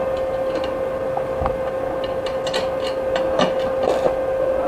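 Stick (arc) welder set-up: a steady hum, with scattered sharp clicks and crackles from about halfway in as the welding rod is touched to the steel to strike an arc.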